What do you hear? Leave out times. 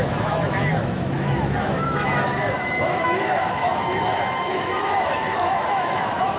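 Motorcade of police motorcycles and cars pulling out at low speed, engines running under a crowd's babble of voices.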